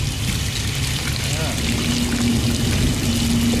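Water poured onto hot smelting slag and a freshly poured metal bar, splashing and hissing with a fine crackle as it quenches them.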